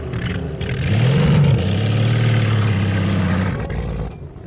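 Rat rod pickup's engine revving hard while spinning on dirt: the engine note climbs about a second in, holds high and steady, then drops off near the end.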